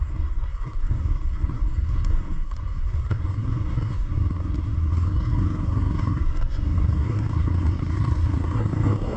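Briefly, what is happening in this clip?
Dirt bike engine running while riding a trail, the throttle rising and easing, with scattered knocks and rattles.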